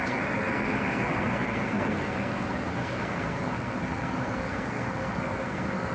Bolton Hill, Baltimore, MD, USA - Traffic Echo
Late-night traffic heard from a glass-walled hallway.
14 November 2016, ~00:00